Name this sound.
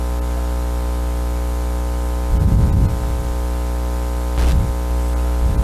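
electrical hum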